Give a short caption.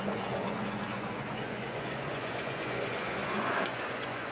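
Car engine running steadily at low speed while driving, heard from inside the car, with road and traffic noise underneath.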